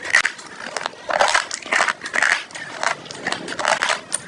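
Close-up chewing of crunchy food: a rapid, irregular run of sharp crunches and crackles.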